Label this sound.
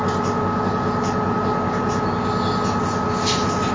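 bus engine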